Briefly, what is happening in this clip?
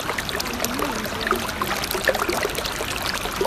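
Steady running water, like a flowing stream, continuous and even throughout.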